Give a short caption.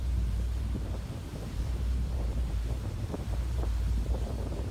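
Wind buffeting the microphone on the deck of a boat under way, with the rush of choppy water.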